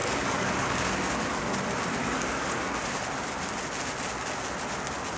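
Handheld sparkler burning, a steady fizzing hiss with fine crackles that slowly grows quieter.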